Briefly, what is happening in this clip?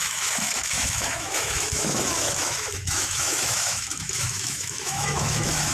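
Thin plastic bag crinkling and rustling as it is handled, with cardboard packaging being moved.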